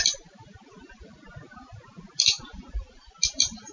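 Computer mouse clicking: a quick double click right at the start, another cluster about two and a half seconds in, and two more clicks near the end.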